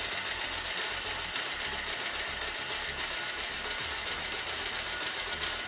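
Motorcycle's air-cooled single-cylinder engine idling steadily with a fast, even beat. Its timing chain tensioner has just been tightened, which the owner says has stopped the tik-tik knock.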